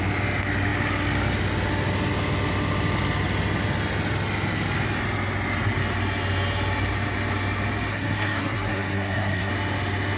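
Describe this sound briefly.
Heavy diesel engine of logging machinery running steadily.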